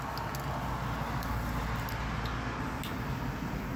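A lighter's flame held to the tip of a sparkler that has not yet caught: a steady rushing hiss over a low rumble, with a few faint clicks.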